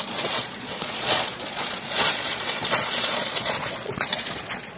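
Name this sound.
footsteps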